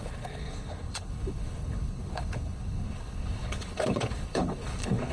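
Handling knocks on a bass boat deck while a freshly weighed smallmouth bass is held and lowered: a sharp click about half a second in, then a cluster of knocks and thumps around three and a half seconds in, over a low steady hum.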